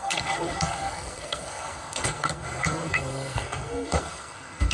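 Metal spoon stirring chunks of raw meat and onion in an aluminium pot, clinking and scraping against the pot's sides a dozen or so times, with a light sizzle underneath as the meat starts to fry.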